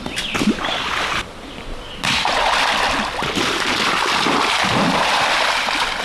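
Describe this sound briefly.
Dog running and splashing through shallow muddy pond water.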